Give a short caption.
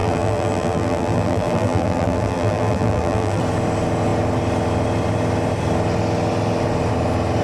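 Mooney single-engine light aircraft in flight, its piston engine and propeller running at a steady, unchanging pitch, heard from inside the cabin.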